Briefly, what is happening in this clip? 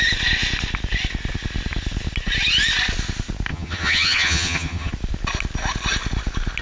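Axial Yeti XL RC truck's electric motor and drivetrain whining, the pitch rising and falling as it speeds up and slows in several bursts, with scattered clicks.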